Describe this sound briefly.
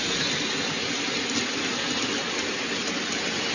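N gauge model trains running on the layout: a steady whirring rolling noise with faint, irregular ticks.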